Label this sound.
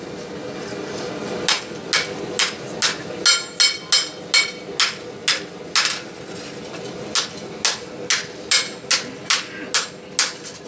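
hammer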